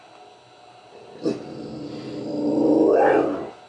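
A young Rottweiler giving one long, drawn-out vocal grumble that swells in loudness to a peak about three seconds in and then stops, her way of demanding that the paused TV start playing again.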